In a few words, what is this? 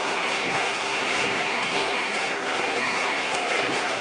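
voices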